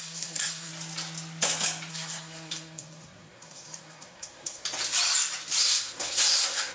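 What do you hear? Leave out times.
Cordless drill-driver driving screws through gypsum-board strips into the ceiling frame.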